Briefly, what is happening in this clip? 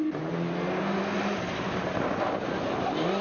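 Several rally and rallycross cars in turn, among them a Porsche 997 GT3 and a Citroën Saxo, their engines revving hard and dropping back again and again through gear changes and slides, with tyre squeal.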